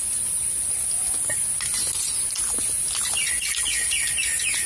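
A bird calling in a rapid run of short, downward-slurred chirps that starts about three seconds in. A few faint clicks come before and among the chirps.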